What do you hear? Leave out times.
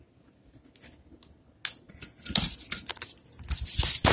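Handling noise: rustling and scraping against the microphone.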